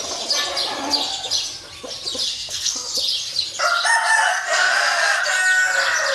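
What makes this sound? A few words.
rooster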